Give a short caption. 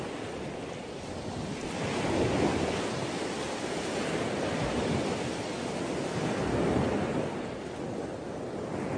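Ocean surf.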